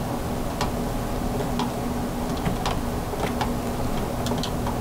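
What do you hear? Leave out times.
Computer mouse clicks.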